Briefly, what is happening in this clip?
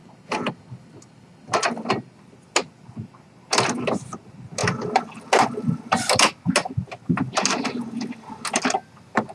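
Epson WorkForce inkjet printer running its initial ink-charging cycle: irregular mechanical clicks and clatter from the print-head carriage and ink pump.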